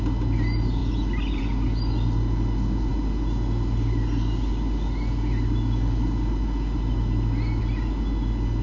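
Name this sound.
electrical hum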